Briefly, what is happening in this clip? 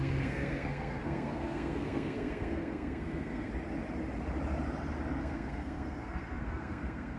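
Street traffic: road vehicles passing.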